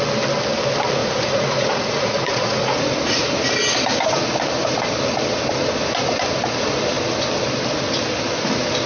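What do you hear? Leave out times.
Wooden spatula stirring and scraping browned ground meat in a metal pot.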